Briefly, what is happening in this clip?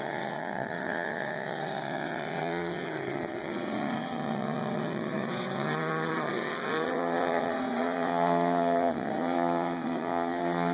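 The 150cc two-stroke gasoline engine of a 42% scale Yak RC aerobatic plane runs, its pitch rising and falling with repeated throttle blips as the plane hangs nose-high in a tail-drag. It grows steadily louder as the plane comes closer.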